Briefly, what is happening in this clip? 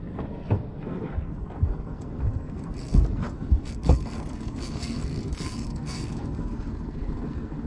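Wind on the microphone and water noise aboard a small boat while a fish is pumped and wound in on rod and reel.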